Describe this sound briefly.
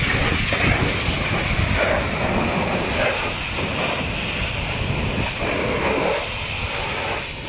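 High-pressure washer jet spraying water against a truck's front wheel, tyre and wheel arch: a loud, steady hiss with a high whine running through it.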